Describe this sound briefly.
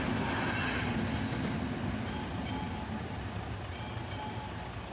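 Railway crossing warning bell of an AŽD 71 crossing, ringing in regular strokes, while a ČD double-deck electric passenger train passes.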